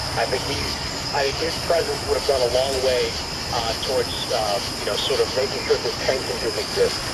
W Arthur Hart St, Fayetteville, AR, USA - Late-night FM and Open Window (WLD2018)
A brief survey of the FM band with the bedroom window open in Fayetteville, Arkansas. Also traffic from Highway 71/Interstate 49, about 200 feet away, and cicadas. For World Listening Day 2018. Recorded via Olympus LS-10 with built-in stereo mics.